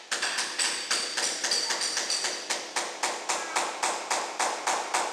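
Hammer rapidly striking a steel chisel to chip out floor tiles, about three to four sharp blows a second, some with a brief high metallic ring.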